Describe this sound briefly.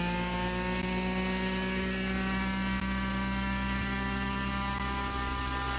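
Gas-powered RC helicopter's small two-stroke engine and rotor spooling up.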